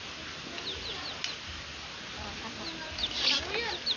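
Chickens clucking in the background with short high bird chirps, and a single sharp click about one and a half seconds in.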